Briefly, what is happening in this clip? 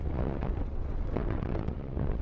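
Wind buffeting a helmet-mounted GoPro's microphone during a fast mountain-bike descent on a rough dirt trail: a loud, continuous low rumble broken by frequent irregular knocks and rattles from the bike and tyres over the ground.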